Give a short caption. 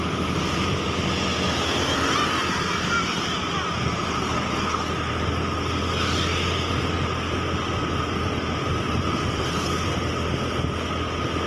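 Wind rushing over the microphone on a moving motorbike, with the bike's engine and tyres running at a steady cruise.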